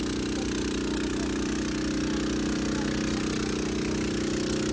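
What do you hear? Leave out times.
Diesel engine of a water tanker truck running steadily as it pumps water through a hose to wash landslide mud off the road, a constant low hum with a broad hiss above it.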